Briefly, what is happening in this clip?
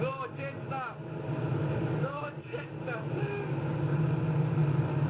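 A steady, low vehicle engine drone at constant speed throughout, with people talking and a short laugh over it.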